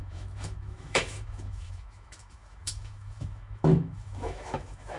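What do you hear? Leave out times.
Gloved hands opening a sealed white cardboard card box and handling its packaging: scattered light knocks and rustles.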